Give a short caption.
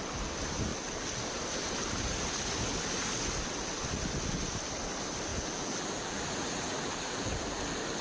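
Whitewater rapids rushing and splashing right around a kayak: a loud, steady wash of moving water with a rumbling low end.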